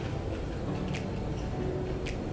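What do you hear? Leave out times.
Popcorn being chewed, quiet.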